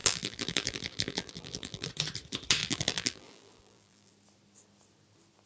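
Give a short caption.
Hands rubbing and kneading a man's ear in an ear massage.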